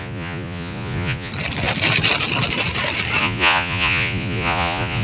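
Close rustling and scraping of fur as a hand strokes a black cat that rubs up against the phone, with a few sharp clicks; the rustling starts about one and a half seconds in.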